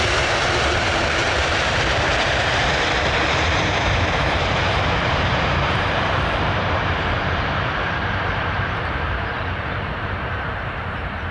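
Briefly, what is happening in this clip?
Airbus A330-300's Rolls-Royce Trent 700 jet engines on the landing rollout.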